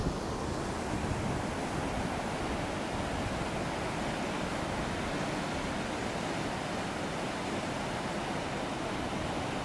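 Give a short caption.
Mountain stream rushing over boulders, a steady even rush of water.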